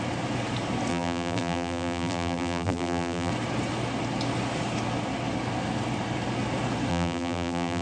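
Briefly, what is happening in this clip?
Green chili coconut milk sauce with chicken simmering in a stainless steel pan while a wooden spoon stirs it, with a few faint scrapes and knocks. A steady low hum lies under it.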